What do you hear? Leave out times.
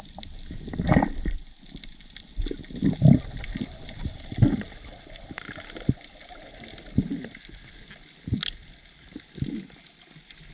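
Water gurgling and sloshing around a spearfisher's underwater camera.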